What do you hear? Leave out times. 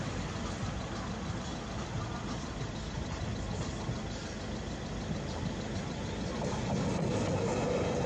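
Electric suburban trains at a level crossing.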